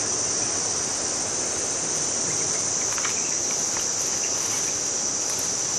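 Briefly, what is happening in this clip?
Chorus of insects chirring steadily in a single high, shrill band.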